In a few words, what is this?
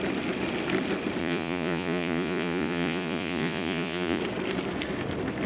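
wind noise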